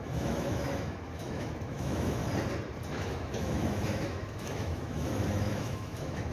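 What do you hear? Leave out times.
Steady noise of carton-box factory machinery running, rising and falling a little in level, with a few sharp knocks.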